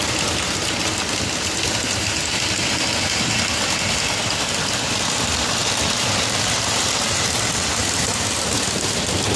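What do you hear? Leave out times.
Lionel electric model trains running on tubular three-rail track: steady running noise of the locomotive motors and wheels on the rails.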